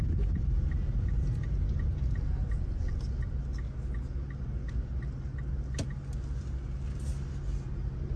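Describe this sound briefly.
Car cabin noise while driving slowly: a steady low rumble of engine and tyres.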